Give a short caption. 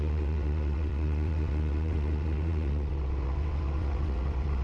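Paramotor engine and propeller running steadily in flight, the engine note rising and falling several times as the throttle is worked.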